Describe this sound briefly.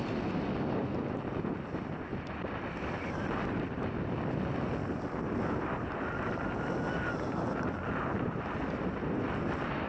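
Wind rushing steadily over a helmet-mounted action camera's microphone while skiing downhill at speed, mixed with the hiss and scrape of skis on packed snow.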